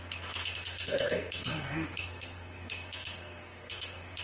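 Hand-held caulking gun with a tube of urethane, its plunger rod and trigger ratchet clicking as it is worked. The sharp clicks come singly and in short groups of two or three at uneven intervals.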